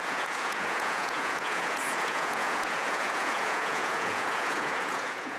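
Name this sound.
applause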